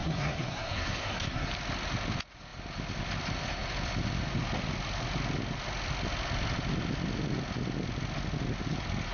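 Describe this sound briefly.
Case IH Magnum tractor pulling a New Holland BB 980 big square baler at work: a steady, heavy mix of engine and machinery noise with many irregular knocks.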